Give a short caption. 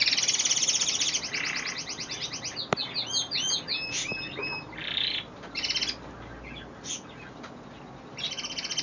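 Green Timbrado canary singing: long runs of fast trills and rapidly repeated notes, in three main bouts, with shorter separate chirps in the pauses between them.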